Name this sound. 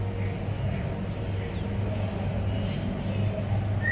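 whistle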